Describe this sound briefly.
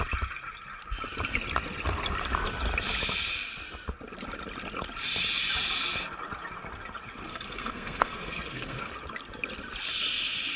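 Scuba regulator heard underwater.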